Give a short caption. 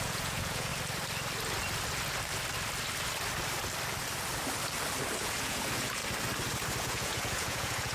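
Shallow floodwater rushing steadily across the ground.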